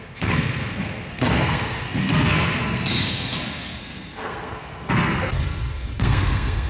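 Basketballs bouncing on a hardwood gym floor: sharp thuds about a second apart at first, coming closer together near the end, each ringing on in the echo of a large gym. A couple of short high squeaks can be heard between them.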